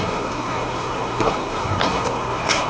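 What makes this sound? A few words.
hammer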